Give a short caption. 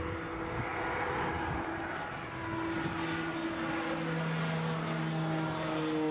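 Beechcraft Super King Air's twin PT6A turboprops at takeoff power through the takeoff roll, liftoff and climb-out: a steady propeller drone that grows louder.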